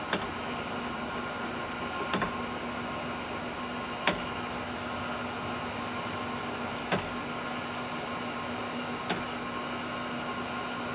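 Vintage Canedy-Otto drill press running steadily, its 3 hp three-phase motor driven by a VFD at 60 Hz, giving a steady hum with a constant whine on top. Five sharp clicks come through the run, about two seconds apart.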